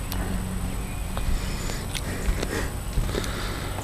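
Light handling clicks and small knocks as a small silver camcorder on a short metal tripod is set down on a wooden picnic table, over a low steady background.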